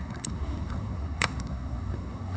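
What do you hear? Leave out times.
Fine-pointed tweezer tips picking at the cracked cover glass of an Apple Watch Series 5, giving about five short, sharp clicks at uneven intervals as glass shards are prised, over a low steady hum.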